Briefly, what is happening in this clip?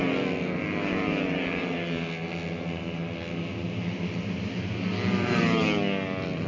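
Several tuned four-stroke 130cc racing motorcycles running hard past the trackside, their engines rising and falling in pitch as they rev, shift and ease off for the corner, with more than one bike heard at once.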